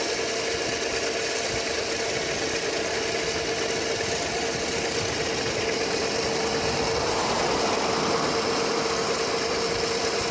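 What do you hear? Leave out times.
Electric scooter riding along: a steady motor whine holding one pitch, under wind rushing over the microphone and tyre noise.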